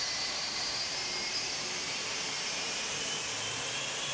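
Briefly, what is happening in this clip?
Boeing 757-200's twin turbofan engines running with a steady whine over a broad rush of noise.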